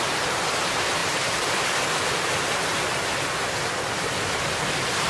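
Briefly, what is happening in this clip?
Sea surf breaking and washing among shoreline rocks, with wind: a steady rushing that swells and eases slowly.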